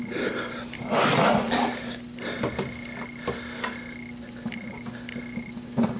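A bent steel horseshoe handled on a workbench: scattered knocks and scrapes of metal on the bench top, the loudest a longer rushing scrape about a second in, over a steady low hum.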